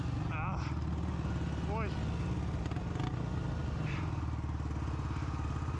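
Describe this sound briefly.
Dirt-bike engines idling and running at low revs in a slow, tight crawl: the Beta 200RR's two-stroke engine and a Honda trail bike just ahead. A steady low rumble.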